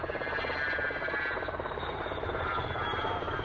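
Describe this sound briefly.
HH-60 Pave Hawk rescue helicopter flying by, its rotor blades chopping rapidly and steadily.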